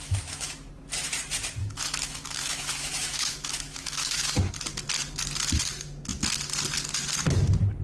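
Speedcube being turned very fast through a timed 3x3 solve: a dense rattle of small plastic clicks for about six seconds, with a few knocks, ending in a thump near the end as the solve is stopped on the timer.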